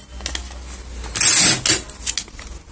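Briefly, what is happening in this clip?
Paper and card being handled and fitted together by hand.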